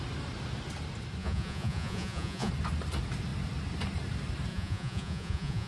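Steady low hum of a parked Boeing 777-300ER's cabin air conditioning during boarding, with the engines not yet started. Two sharp clicks come about two and a half seconds in, and a brief rustle near the end.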